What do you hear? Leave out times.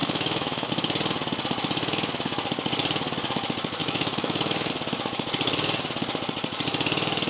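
1979 Briggs & Stratton 5 hp single-cylinder flathead engine running.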